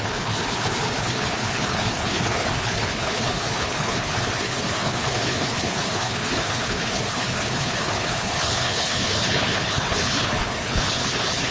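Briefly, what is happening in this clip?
Waterfall cascading down stepped rock ledges.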